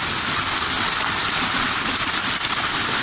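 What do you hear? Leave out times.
Rainwater runoff rushing and splashing down a steep, stony footpath in a steady torrent. The footpath has turned into a temporary stream under heavy rain.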